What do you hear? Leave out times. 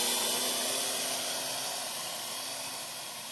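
Parrot AR.Drone quadcopter in flight: its four electric motors and propellers make a steady buzzing hiss with a high, wavering whine.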